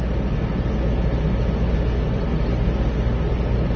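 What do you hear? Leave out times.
A steady low hum and rumble, with a few faint, short rustles.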